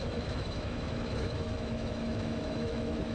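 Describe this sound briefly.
Jet boat engine running under way, its pitch stepping up and down several times with the throttle, over the rush of water and wind past the hull.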